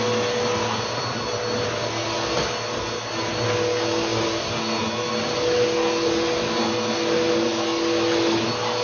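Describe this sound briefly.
Bissell CleanView upright vacuum cleaner running steadily as it is pushed back and forth over a dirty floor. Its motor holds a steady hum while crunchy debris crackles up through the nozzle.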